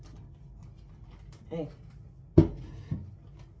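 A metal cooking pot set down on a hard surface with one sharp knock, followed by a lighter knock about half a second later, amid faint handling clicks of a plastic zip bag.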